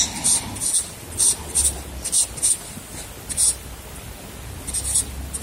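Felt-tip marker scratching across paper as short strokes are drawn: a quick run of brief scratches, one lone stroke around the middle, then another run near the end.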